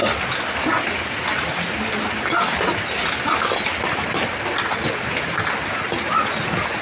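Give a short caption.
Long steel spatula stirring and scraping through a wet, steaming mixture in a steel kadai, with irregular sharp clicks as it strikes the pan over a faint sizzle.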